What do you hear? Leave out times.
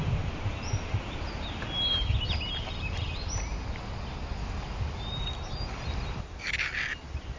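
Small birds chirping in short calls throughout, over a low rumble, with scattered clicks and scrapes of a metal knife and spoon against a steel tray.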